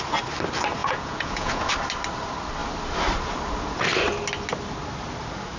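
Light clicks and taps of a steel square and folding rule being handled on a plywood board, with one louder short scrape about four seconds in, then only faint background.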